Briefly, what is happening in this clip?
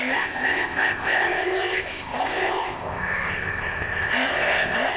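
Small nitro engine of a radio-controlled off-road monster truck, revving up and down again and again as it is driven.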